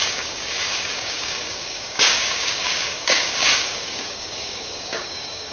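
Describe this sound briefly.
Irregular sharp knocks and snaps, sometimes several in quick succession, over steady high-pitched insect chirping.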